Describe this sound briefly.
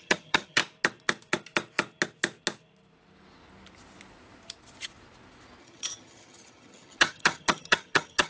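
Brass padlock knocked again and again against a block of wood to shake the old pins and springs out of its drilled-out chambers.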